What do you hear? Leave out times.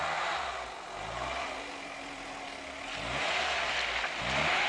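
Off-road 4x4 engine revved up and down in several short bursts.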